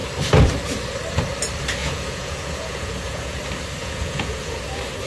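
A pan of itadori shoots sizzling lightly on a gas burner, with a sharp knock about half a second in and a few light clicks of chopsticks stirring in the pan.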